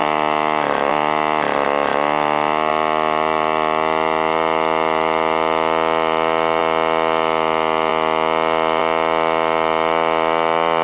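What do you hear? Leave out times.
1947 HP Series I 3.5 cc two-stroke spark-ignition model aero engine running with its propeller at roughly 4,100 to 4,900 rpm.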